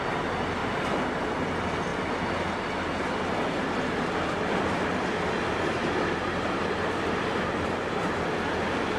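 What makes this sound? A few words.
freight train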